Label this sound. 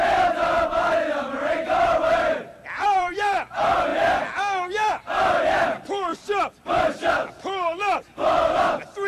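chanting group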